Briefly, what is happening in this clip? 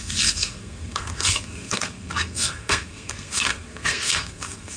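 Tarot cards being shuffled and handled: irregular soft flicks and swishes of the deck.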